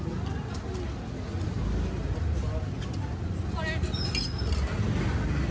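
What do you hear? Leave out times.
Busy street ambience: a steady low rumble of traffic and crowd with indistinct voices, broken by short high-pitched horn toots.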